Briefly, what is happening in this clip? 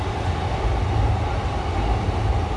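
Steady low rumble of a train running on an elevated steel railway viaduct, mixed with city noise.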